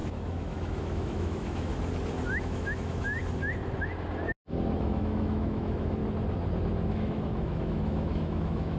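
Steady hum of milking-parlor machinery: a ventilation fan and the milking system running. About two seconds in comes a quick run of six short, high rising chirps. Just before the middle, all sound cuts out for a split second.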